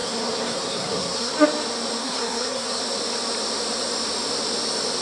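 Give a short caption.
Honeybees buzzing steadily around an open hive box during an inspection, a small young colony stirred up by the opened hive.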